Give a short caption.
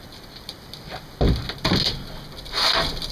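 Meat sizzling on a charcoal grill grate, a faint steady hiss.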